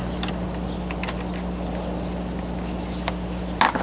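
A flathead screwdriver and fittings being worked under the hood: a few faint ticks, then one sharp click near the end, over a steady low hum.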